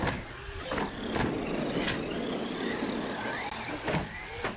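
Traxxas Rustler 4x4 electric RC trucks racing over pavement: motors whining up and down in pitch over a rumble of tyres, with several sharp knocks.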